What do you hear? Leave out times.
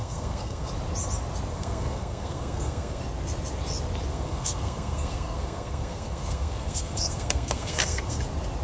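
Outdoor bush ambience: birds chirping sporadically over a steady low background noise.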